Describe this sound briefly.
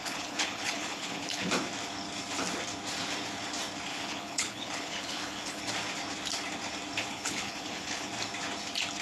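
Close-up eating sounds: chewing and wet mouth noises from rice and chicken curry eaten by hand, with scattered sharp clicks.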